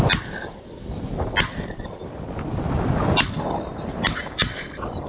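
Five sharp shotgun shots, unevenly spaced over about four and a half seconds, over a low rumble of wind on the microphone.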